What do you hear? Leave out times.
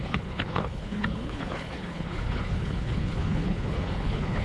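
Wind buffeting the microphone: a steady low rumble, with a few sharp clicks scattered through it.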